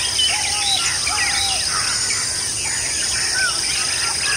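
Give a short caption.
Outdoor ambience of many birds chirping over a steady high insect drone. One bird repeats short arched whistled notes in runs of three or four, several times.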